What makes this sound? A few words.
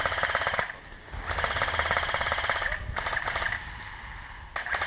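airsoft gun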